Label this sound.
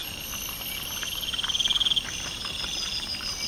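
insects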